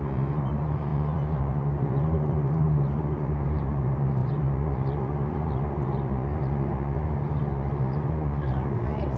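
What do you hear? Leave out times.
Steady outdoor background noise with a low hum, holding at an even level throughout.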